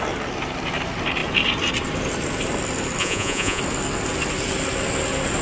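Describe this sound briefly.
Steady road and traffic noise from a moving motorbike: its engine and tyres on the road, with other motorbikes and cars passing.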